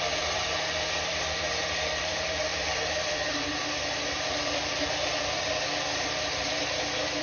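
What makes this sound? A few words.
blender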